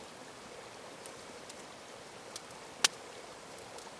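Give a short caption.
Campfire crackling faintly.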